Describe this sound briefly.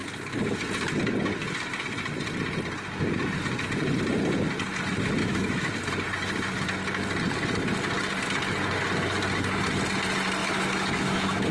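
Kubota DC70 rice combine harvester working in the field: its diesel engine runs with a steady hum, with a rushing, uneven noise from the cutting and threshing over it for the first two-thirds, after which the engine hum stands out more clearly.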